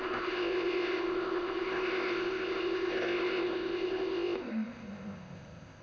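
Vacuum cleaner running with a steady hum and hiss, then switched off about four and a half seconds in, its pitch falling as it winds down. Near the end comes a short sigh with a falling pitch.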